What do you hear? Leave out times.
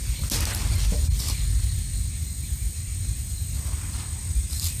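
Outdoor ambience: a steady high-pitched insect drone over a constant low rumble, with a few faint clicks or rustles.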